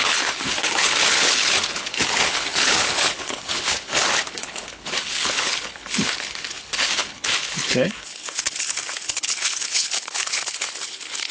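Plastic mailing bag and bubble wrap crinkling and rustling as a parcel is unwrapped by hand, in a fast run of irregular crackles.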